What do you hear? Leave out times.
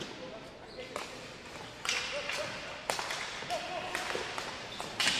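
Ball hockey play in an echoing arena: repeated sharp clacks and thuds of sticks striking the plastic ball and the ball hitting the boards, with players shouting to each other.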